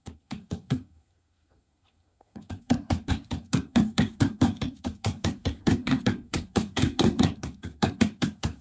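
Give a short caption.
Hands patting a ball of bazlama dough flat on a floured wooden board.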